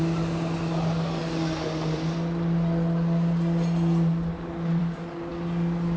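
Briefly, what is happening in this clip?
Knocks and clanks of boots and hands on the steel ladder rungs inside a tower crane's lattice mast during the descent.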